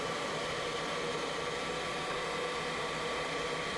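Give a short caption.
CNC machine running a laser-diode engraving pass on wood.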